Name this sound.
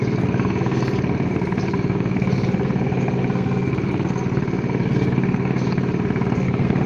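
motor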